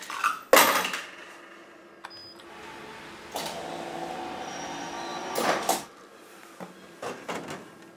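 Necta Canto coffee vending machine at work: a sharp clunk about a second in, then a motor running steadily for about two and a half seconds that ends in a louder rush, followed by a few light clicks.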